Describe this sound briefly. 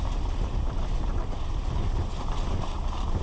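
A car driving on a wet road in the rain: a steady hiss of rain and tyre spray over a low road rumble.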